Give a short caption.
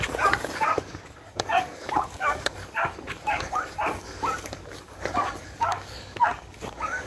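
Basset Fauve de Bretagne hound giving tongue while hunting through brambles.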